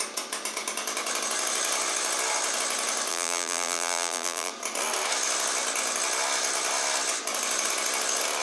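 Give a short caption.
Echo PAS-225 two-stroke power head started cold on choke.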